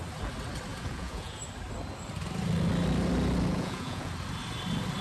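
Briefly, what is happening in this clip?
Motor scooter running on the road: a loud steady rush.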